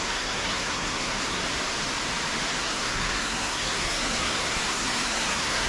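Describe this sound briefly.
Waterfall plunging into its pool: a steady, even rush of falling water.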